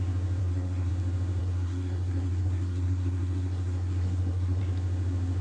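A steady low hum with no other sounds standing out.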